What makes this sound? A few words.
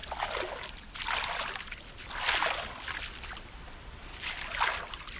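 water splashing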